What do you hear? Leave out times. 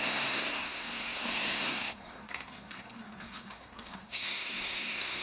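Spray paint hissing steadily from a nozzle in two long bursts as black paint is sprayed onto a speaker driver unit's metal back plate.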